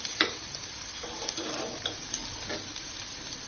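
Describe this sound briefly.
Sooji appam balls frying in oil in an appam pan: a steady soft sizzle, with a metal spoon scraping against the pan and giving a few sharp clicks as the balls are turned over.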